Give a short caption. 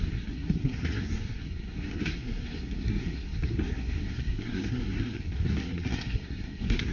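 Kona Process 153 29 full-suspension mountain bike ridden on a dirt trail: a steady rumble of tyres over the ground, broken by frequent short knocks and rattles from the bike over bumps.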